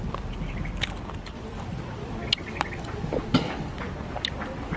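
Roasted crickets being pulled apart by hand: a handful of sharp, irregular crackles and snaps as the crisp bodies break.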